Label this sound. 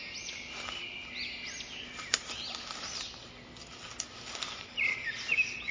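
birds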